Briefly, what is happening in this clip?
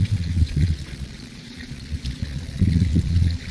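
Pool water sloshing and lapping in uneven swells as a floating body is drawn through it, with a faint steady low hum underneath.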